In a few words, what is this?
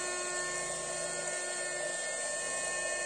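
vacuum cleaner motor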